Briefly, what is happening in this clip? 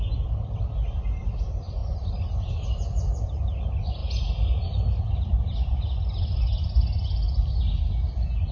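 Woodland birds singing and calling, many short overlapping chirps and phrases throughout, over a low steady rumble.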